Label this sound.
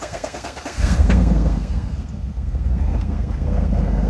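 SUV engine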